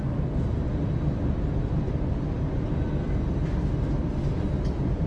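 Metro train's running noise heard from inside the carriage: a steady low rumble as it rolls slowly along the platform, arriving at the station.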